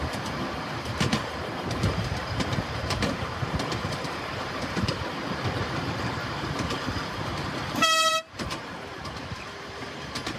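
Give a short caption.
Miniature railway train running along narrow-gauge track, its wheels rattling and clicking over the rails.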